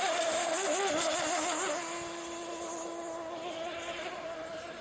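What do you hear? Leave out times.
OS 40 VRM two-stroke glow engine with a tuned pipe in an RC hydroplane running flat out, a high whine.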